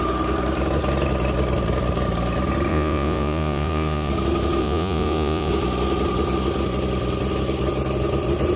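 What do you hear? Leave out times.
Mercury inline-six two-stroke outboard idling steadily, its ignition timing retarded to 9° after top dead centre.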